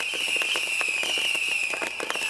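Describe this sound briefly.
Fireworks tower firing rockets and fountains all at once: a dense, unbroken rattle of rapid pops and bangs over a continuous high shrill whine.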